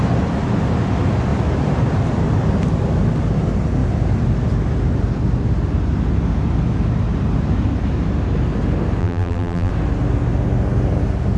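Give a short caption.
Steady low rumble and hum of the car ferry Katsuragi under way, with wind buffeting the microphone on the open deck.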